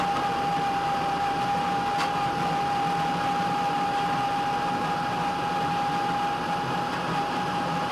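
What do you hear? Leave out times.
Rail vehicle running steadily along the track: an even engine and rolling noise with a constant high whine held throughout.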